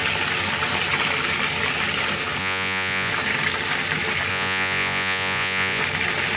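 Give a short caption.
Steady sizzling hiss of oil deep-frying, swelling and easing slowly, over a low hum.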